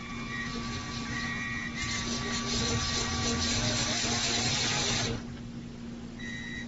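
LEGO Power Functions electric motor running through the model's plastic Technic gears: a faint whirr with a thin high whine, louder from about two seconds in until it drops back about five seconds in.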